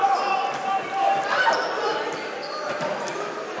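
A basketball being dribbled on a hardwood gym floor over a steady murmur of crowd voices in a large, echoing gymnasium.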